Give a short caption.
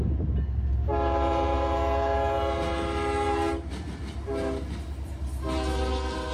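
A freight locomotive's multi-note air horn sounds about seven blasts for a grade crossing, mostly long with two short ones, over the steady low rumble of diesel locomotives.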